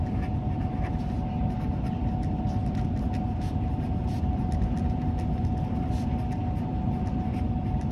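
Felt-tip pen scratching across paper in short strokes as words are handwritten, over a steady low room hum and a faint constant high tone.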